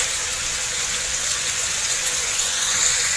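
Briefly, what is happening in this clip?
Butternut squash cubes frying in oil in a nonstick pan, making a soft, steady sizzle.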